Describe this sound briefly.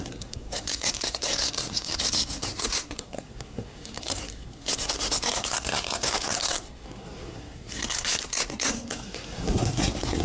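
Knife slicing through the woven fabric of a grow bag, a rasping tearing of the fibres in several runs with short pauses between.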